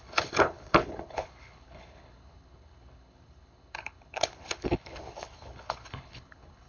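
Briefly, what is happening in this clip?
Small pointed scissors snipping through cardstock, cutting notches at the score lines: a quick run of snips, a pause.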